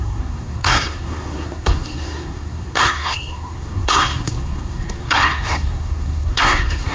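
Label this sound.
axe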